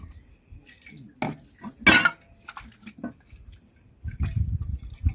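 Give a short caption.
Dishes washed by hand in water: splashing and dripping, with knocks and clatters of a metal pot and a plastic colander.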